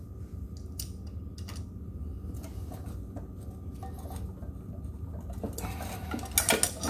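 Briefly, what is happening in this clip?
Scooter tire being worked by hand onto its aluminium wheel rim: scattered clicks, knocks and rubbing as the bead is pushed over the rim, several sharper knocks among them. A steady low hum runs underneath.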